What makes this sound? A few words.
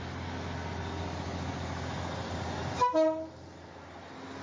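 train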